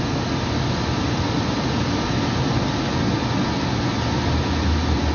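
Steady running noise of a Hudson-Bergen Light Rail car in motion, heard from inside the car, with a deeper rumble swelling about four and a half seconds in.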